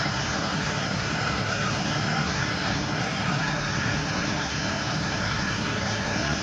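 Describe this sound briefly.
Small tractor's diesel engine running at a steady speed while it pulls a rotary tiller.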